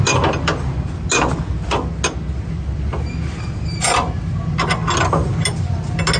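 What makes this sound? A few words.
metal knocking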